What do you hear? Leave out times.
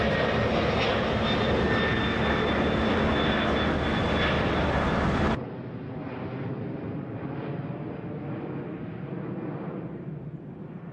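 Diesel engines of HAMM tandem asphalt rollers running with a steady low hum.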